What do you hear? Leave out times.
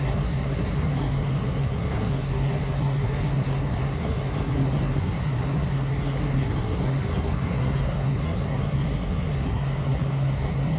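Helicopter in flight, heard from inside the cabin: a loud, steady drone of engine and rotors, a strong low hum under a broad rush of noise.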